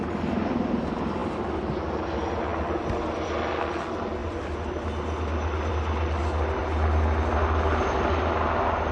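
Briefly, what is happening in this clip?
Eurocopter Tiger attack helicopters, twin-turbine, flying low at a distance: a steady rotor and turbine drone with a deep low rumble.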